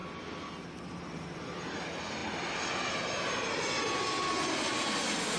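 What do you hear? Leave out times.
Jet airliner flying past, its engine whine sliding down in pitch as the noise swells, peaks.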